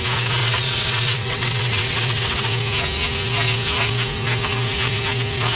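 Air compressor running steadily, a continuous mechanical hum.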